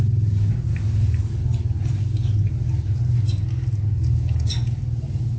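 Persian mother cat licking during birth: scattered short wet clicks and smacks over a steady low rumble.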